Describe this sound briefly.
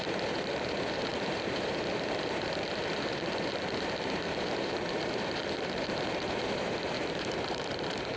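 Buell 1125R's V-twin engine running steadily at road speed, mixed with heavy wind and road noise on a camera mounted on the moving motorcycle.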